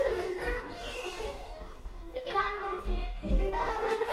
Schiltigheim, France - Le gymnase pendant le cours de sport
Recorded by the children of Mermoz School in Strasbourg, using a parabolic reflector and Zoom H1 recorder, they went spying on the gym session, during the afterschool program.